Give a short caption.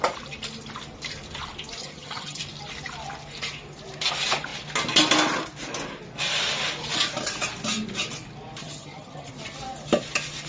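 Stainless-steel utensils being hand-washed: bowls and pots clank and ring against each other and the steel tub at irregular moments while they are scrubbed and rinsed in water.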